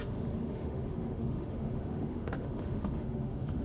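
Loud steady low rumble of a car driving fast down a runway, heard from inside the cabin: engine, tyre and wind noise together, with a few faint clicks.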